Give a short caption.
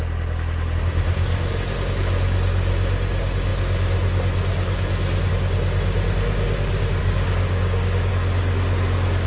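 Narrowboat's diesel engine running steadily under way.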